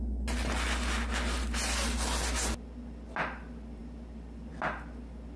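A kitchen knife on a cutting board: a scraping, rubbing noise for about two seconds as black olives are sliced, then three sharp taps about a second and a half apart as the blade cuts through avocado and strikes the board.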